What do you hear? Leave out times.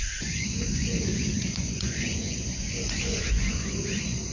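Chorus of crickets and other insects chirring steadily: a continuous high trill with many short overlapping chirps.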